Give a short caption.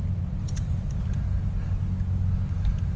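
Steady low rumble from the kayak moving through calm sea.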